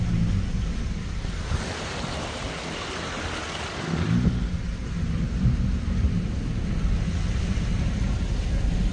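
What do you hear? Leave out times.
Car driving through a flooded road, heard from inside the cabin: a steady low rumble of engine and tyres in the floodwater, with wind noise on the phone's microphone.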